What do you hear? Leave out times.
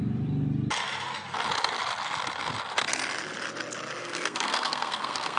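Engine sound of a car.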